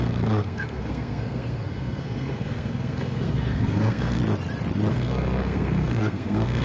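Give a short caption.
Motorcycle engine running at low speed, a steady low hum, through slow street traffic.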